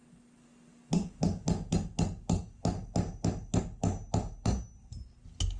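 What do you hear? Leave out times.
Ball-peen hammer tapping a brass punch against the steel frame of an antique top-break revolver held in a bench block. A few faint clicks come first.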